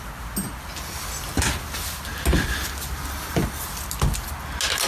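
Scattered sharp metal clicks and clinks, about seven irregular taps, of hand tools, nuts and washers being handled against a Volkswagen Beetle engine case during disassembly.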